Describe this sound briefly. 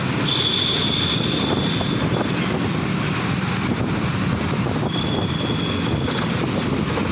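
Steady road-traffic noise from many motorcycles and other vehicles passing: a continuous engine and tyre rumble, with brief high-pitched tones sounding a few times.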